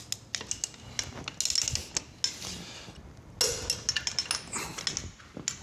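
Large ratcheting torque wrench clicking in short rapid runs with metal clinks as it tightens a hefty nut onto a transfer case's drive-shaft flange.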